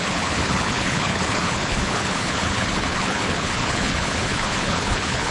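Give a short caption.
Waterfall running: a steady, even rush of falling water with no breaks.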